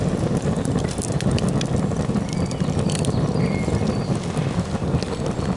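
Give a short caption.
Wood campfire burning with a steady crackle and scattered sharp pops and snaps.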